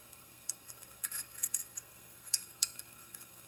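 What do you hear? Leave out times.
Light metallic clicks and clinks from small steel shotgun parts being handled: the hammer and locking bolt assembly coming out of a break-action shotgun's receiver and being set down on a wooden block. About a dozen scattered, short clicks.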